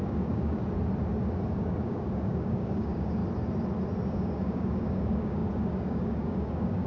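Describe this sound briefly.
Airbus A220 cockpit noise on final approach: a steady rush of airflow and engine noise.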